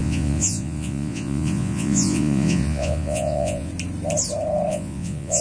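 Spotted dove cooing, its short low coos coming in a few groups. Underneath is a low steady rumble, and thin, high falling chirps of small birds recur every second or so.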